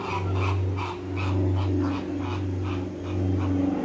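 Flamingos calling in a flock, a rapid chatter of short goose-like honks about three a second, over a loud low hum that swells and fades about once a second.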